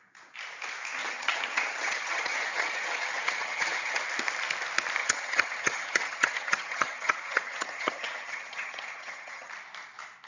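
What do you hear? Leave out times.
Audience applauding in an auditorium.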